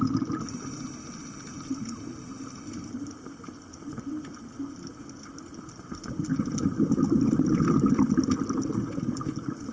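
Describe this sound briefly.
Scuba diver breathing underwater through a regulator.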